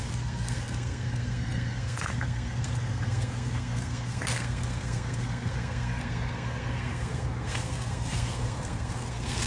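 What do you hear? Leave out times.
A steady low hum, like a machine running.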